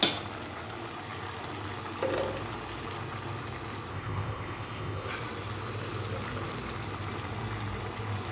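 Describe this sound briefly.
Potato, cauliflower and pea curry sizzling steadily in an aluminium pot while a metal ladle stirs it. The ladle strikes the pot with sharp clinks about a dozen times.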